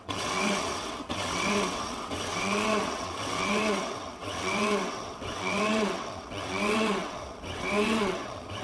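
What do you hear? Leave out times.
300-watt IDEALIFE blender's motor run in repeated pulses, grinding granulated sugar to powdered sugar in its small dry-grinding jar.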